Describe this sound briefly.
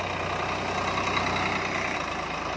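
Swaraj 744 FE tractor's three-cylinder diesel engine running at a steady low speed as the tractor rolls over dry pearl millet stalks spread on the road, its tyres crushing the stalks to thresh them.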